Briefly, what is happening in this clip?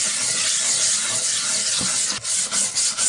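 A stiff-bristled hand brush scrubbing a wet, rust-remover-coated steel cleaver blade in rapid back-and-forth strokes, loosening the softened rust as black sludge.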